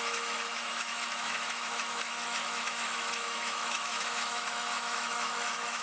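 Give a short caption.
Mixer grinder motor running steadily with a constant whine, blending curd, sugar and ice cubes in its large stainless-steel jar.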